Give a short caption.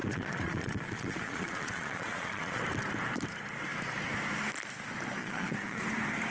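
Moped riding noise.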